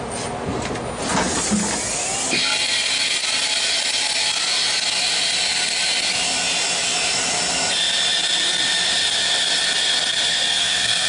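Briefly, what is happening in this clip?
CNC turning centre (lathe) cutting a metal bar under flood coolant, with several tools in the cut at once.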